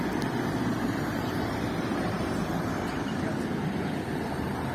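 Steady outdoor street noise: a constant hum of road traffic and city air, with no distinct single event standing out.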